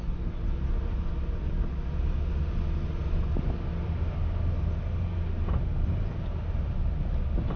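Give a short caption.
Suzuki Jimny driving off-road: a steady low rumble of engine and tyres on rough ground, with occasional knocks and rattles.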